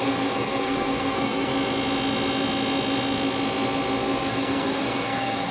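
Steady running hum and whine of a powered-up 1995 Haas HL-2 CNC turning center, heard at its open rear electrical cabinet: several unchanging pitches over an even mechanical noise.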